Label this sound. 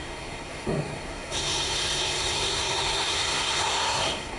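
wood lathe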